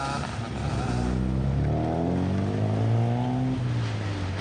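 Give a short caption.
Rally cars taking a tight hairpin one after another, their engines revving up and dropping back repeatedly as each brakes into the bend and accelerates out, with tyre squeal.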